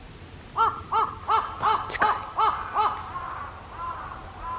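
Black Woodpecker calling a fast, even series of about seven loud 'kwee' notes, followed by a few fainter, drawn-out notes trailing off.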